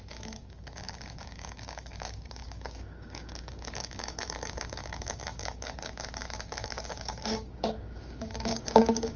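Latex-gloved hands rubbing and sliding along a ribbed, corrugated plastic tube: a dense run of fast ticking and scratching as the fingers run over the ribs, with a sharp click just after the start and a few louder clicks near the end.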